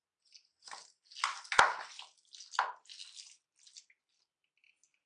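A hand squeezing and mixing mashed potato and peas in a steel bowl: irregular wet squishing, with a sharp click about two seconds in.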